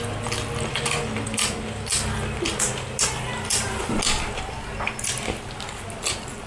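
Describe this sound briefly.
Close-miked chewing of a mouthful of mutton.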